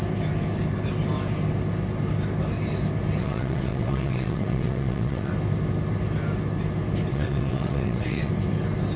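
Cabin noise inside a Class 170 Turbostar diesel multiple unit running at speed: a steady low rumble from the underfloor diesel engine and the wheels on the track.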